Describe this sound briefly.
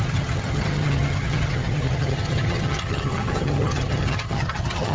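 Mahindra 585 tractor's diesel engine running steadily under load while driving a rotavator through dry soil.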